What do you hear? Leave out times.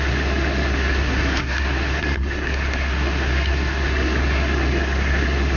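A homemade tractor's engine running steadily and driving the hydraulics of a tractor-mounted log splitter while the ram pushes a log onto the splitting wedge.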